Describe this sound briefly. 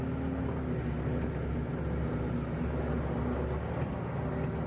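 KATO hydraulic excavator's diesel engine running steadily under load, heard from inside the cab while the boom and bucket dig and lift soil.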